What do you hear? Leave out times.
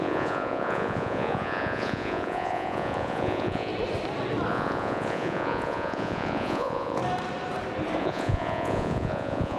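Thuds of children's feet running and landing on a sports-hall floor and gym mats, with background chatter of children's voices.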